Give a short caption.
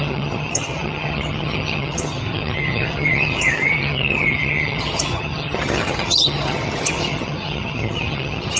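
Birds chirping outdoors.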